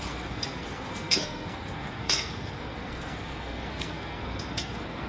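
A few sharp metallic clinks and taps as the metal and plastic parts of a ceiling-mounted surgical light's suspension arm are handled and fitted together, the loudest a little over two seconds in, over a steady low hum.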